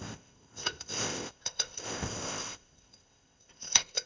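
Several light clinks of a metal fork against a china plate, with soft rushing noises in between.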